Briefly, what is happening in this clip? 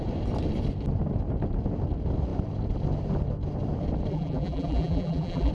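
Steady wind buffeting the microphone of a camera riding on a moving road bike, a dense low rumble with no letup.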